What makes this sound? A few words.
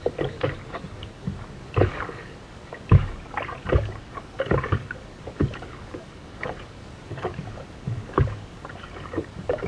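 water lapping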